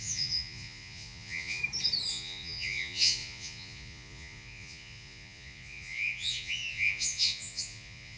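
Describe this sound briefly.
Small birds chirping and trilling in short clustered phrases with pauses between, high and thin with no low sound beneath.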